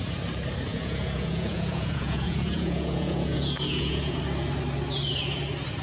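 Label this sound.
vehicle engine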